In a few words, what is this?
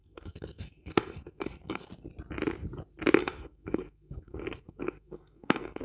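chewing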